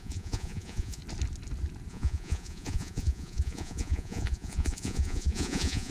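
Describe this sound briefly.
Running footsteps on a rocky gravel trail, with wind buffeting the action camera's microphone.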